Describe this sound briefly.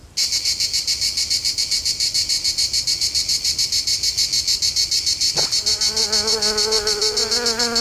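Cricket chirping: a loud, high, rapidly pulsing trill.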